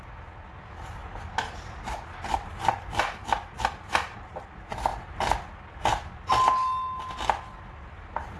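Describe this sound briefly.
Kitchen knife chopping onion on a wooden cutting board.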